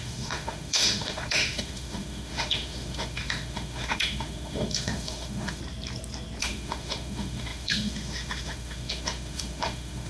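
A person chewing juicy loquat flesh close to the microphone: faint, scattered wet mouth clicks and smacks, the loudest two about a second and one and a half seconds in.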